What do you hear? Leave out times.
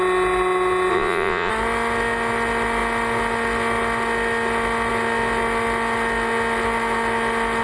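Motor and propeller of an FPV flying wing running with a steady whine, heard through the onboard camera.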